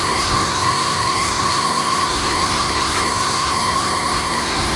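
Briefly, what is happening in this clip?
FPV quadcopter's brushless motors and propellers whining steadily, picked up by the onboard camera.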